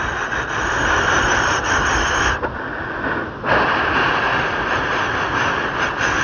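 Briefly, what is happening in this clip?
Waterfall rushing steadily as it plunges into its pool, a constant hissing roar of falling water.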